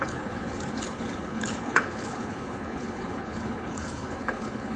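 Eating by hand: wet chewing and the squish of rice gathered with the fingers on a plate, with a few small clicks, the sharpest about two seconds in, over a steady hiss.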